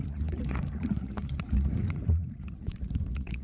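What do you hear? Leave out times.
Muffled underwater rumble of water moving around a submerged camera, with scattered clicks and bubbling throughout.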